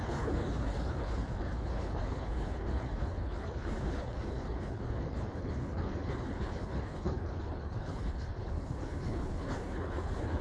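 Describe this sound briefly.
Multi-level autorack freight cars rolling past close by: a steady, loud rumble of steel wheels on the rails.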